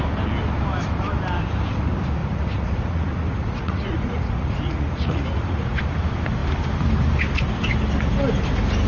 night basketball
basketball court at night
bounce, field-recording, traffic